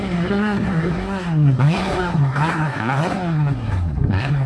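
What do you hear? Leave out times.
Rally car engines at full throttle, several cars in turn. The revs rise and drop repeatedly through gear changes and lifts.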